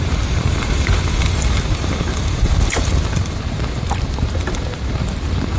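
Ramyeon in a small camping pot simmering faintly, a soft patter and sizzle, with one sharp click about two and a half seconds in.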